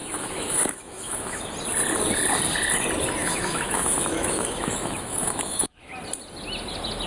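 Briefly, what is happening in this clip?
Summer meadow ambience: insects chirping over a steady crackling rustle.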